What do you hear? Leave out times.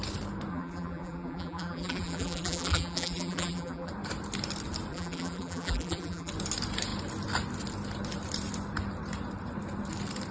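A craft knife blade scoring and cutting into a bar of soap: scratchy, crackling strokes that come in bursts, with small sharp clicks, over a steady low hum.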